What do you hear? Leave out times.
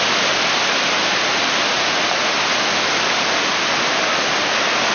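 Ocean surf breaking on a sandy beach.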